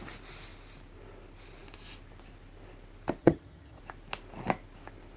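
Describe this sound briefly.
Handling noise from sneakers and a small hand tool: a handful of short, sharp clicks and knocks.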